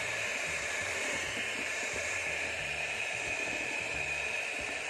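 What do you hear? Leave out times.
Electric hand mixer running at a steady speed, a continuous whine as its beaters whisk eggs into a froth in a plastic bowl.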